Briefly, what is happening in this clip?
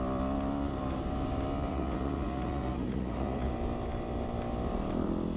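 Dirt bike engine heard from the rider's helmet while riding, its pitch climbing and dropping back again and again as the throttle opens and closes.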